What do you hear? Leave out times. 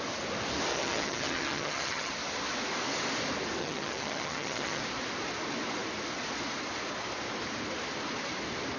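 HEAT-2X liquid-oxygen rocket engine firing on a test stand, a loud, steady rush of exhaust noise, as the engine fails and fire bursts out of the stand.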